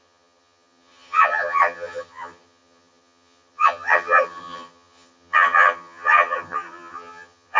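A dog whining and yelping in four short bouts of high, wavering cries while wrestling with another dog, the third bout trailing off into a drawn-out wavering whine.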